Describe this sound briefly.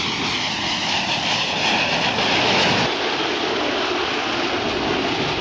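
Military jet aircraft engines running loud as jets climb out and pass overhead in formation.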